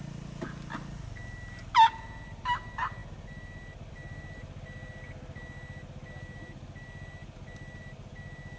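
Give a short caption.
Mostly quiet.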